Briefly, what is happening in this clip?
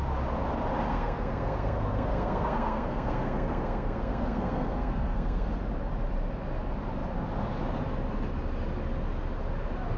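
Steady road traffic with heavy vehicles running close by, a deep rumble under a steady engine hum.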